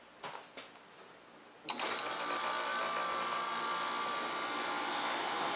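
A portable air conditioner's compressor switches on about two seconds in with a brief loud surge, then runs with a steady whirring hum. The system is undercharged with R-410A refrigerant.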